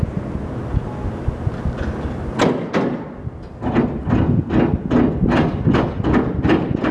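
A steady low engine rumble, then, from about two and a half seconds in, a quick run of a dozen or so sharp knocks, two to three a second.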